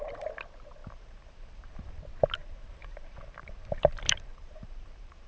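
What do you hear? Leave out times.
Muffled underwater sound of a swimmer moving, heard through a waterproof camera housing: a low rumble of moving water with scattered clicks and knocks.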